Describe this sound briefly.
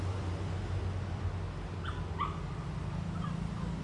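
Young puppies whimpering.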